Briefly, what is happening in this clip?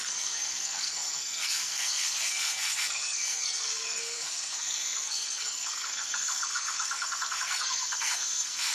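Outdoor ambience of insects.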